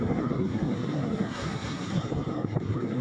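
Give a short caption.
Steady wind rumbling on the microphone, mixed with sea waves washing against the concrete breakwater blocks.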